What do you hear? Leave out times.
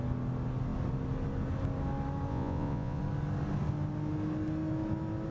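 Porsche Boxster S race car's flat-six engine heard from inside the cockpit at full racing pace.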